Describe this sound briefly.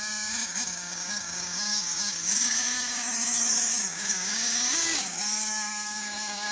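Radio-controlled model car driving on loose gravel grit: a steady motor drone with several short rises in pitch as it is throttled up, over the hiss of tyres on the grit.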